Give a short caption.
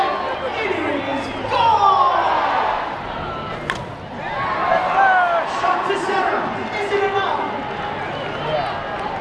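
Several people talking and calling out over each other, over crowd noise.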